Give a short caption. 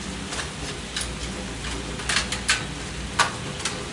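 Potato chunks sizzling in oil in a frying pan on a portable butane camp stove, with a spatula scraping and clacking against the pan as they are stirred.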